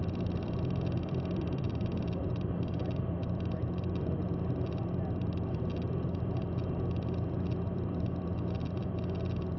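Car cabin noise at steady motorway speed: a constant low engine drone under the hiss of tyres on the road.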